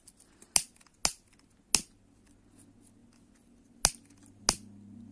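A hand-held lighter being struck: five sharp clicks, three in the first half and two more about three and a half and four and a half seconds in. The flame is for melting the cut ends of nylon crochet thread so they fuse in place.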